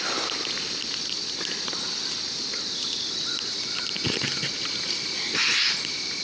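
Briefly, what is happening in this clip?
Steady high-pitched chorus of insects in a grassy field, with scattered clicks and short rustles as people shift position in the grass.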